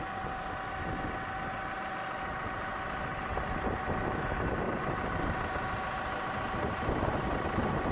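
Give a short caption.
McCormick X4.50 tractor's diesel engine idling steadily.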